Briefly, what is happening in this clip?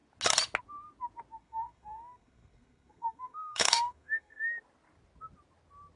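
Short, thin chirping whistle-like notes coming irregularly, broken by four sharp clacks spread through.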